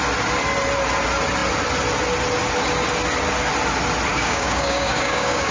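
Steady rush of water churning in a raft slide's splash-down runout pool, an even noise that holds throughout.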